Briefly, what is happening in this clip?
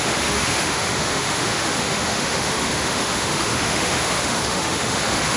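Muddy mountain creek in flood, rushing past in heavy whitewater: a loud, steady rush of water.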